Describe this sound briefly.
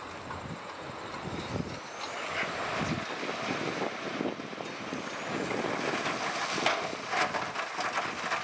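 Heavy diesel equipment at work: engine noise with dense rattling and clatter.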